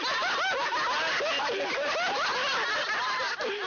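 A group of people laughing and shouting loudly, many voices over one another without a break.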